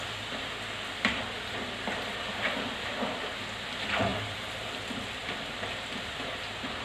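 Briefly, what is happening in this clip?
Namak pare dough strips deep-frying in hot oil in a kadai, giving a steady sizzle.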